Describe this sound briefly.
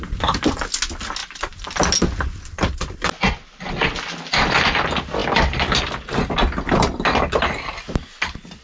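Loose rock rubble clattering and knocking as stones are pried loose and shifted with a hammer and by hand. Early on comes a run of about eight sharp, evenly spaced strikes; the rest is near-continuous rattling of stone on stone.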